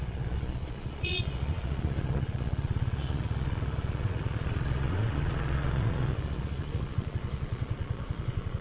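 Yamaha FZ25's single-cylinder engine running under way as the motorcycle is ridden, a steady pulsing note that grows louder about four to six seconds in. A short high beep, like a horn, sounds about a second in.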